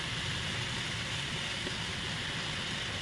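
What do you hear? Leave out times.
Marinated thin-sliced beef bulgogi sizzling steadily in a nonstick frying pan as it is stir-fried and turned with tongs.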